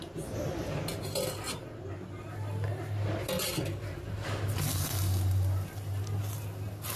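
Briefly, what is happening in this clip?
Metal utensils knocking and clinking against pots and the tawa while a roti cooks, about five separate strikes over a low steady hum.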